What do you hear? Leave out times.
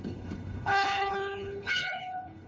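BDZ class 77 narrow-gauge diesel locomotive drawing closer and louder.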